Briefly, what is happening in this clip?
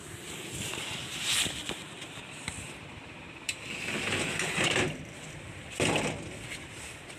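Scrapes and knocks of wooden doors being moved by hand, four or five of them.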